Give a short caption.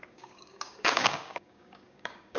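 Iced coffee being mixed in a glass jar: bottles and containers knocked down on the counter, a metal spoon clinking against the glass with one brief ringing ping.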